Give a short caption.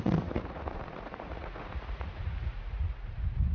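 Professional aerial fireworks display by La Rosa srl.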